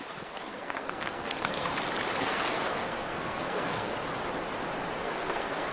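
Rushing water with a light crackle, swelling over the first couple of seconds and then holding steady.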